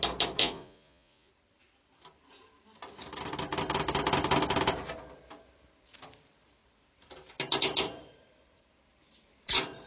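A masked lovebird's feet pattering quickly over a plastic surface: three runs of rapid light taps, the longest midway.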